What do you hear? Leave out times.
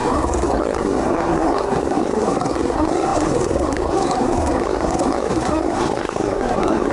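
Handheld percussion massage gun running steadily, its motor buzzing and its head rapidly hammering while pressed against the body.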